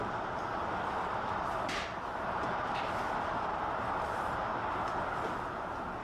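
Loading machinery running steadily while rolls are handled at the open side of a curtainsider trailer, with a sharp knock about one and a half seconds in and a lighter knock about a second later.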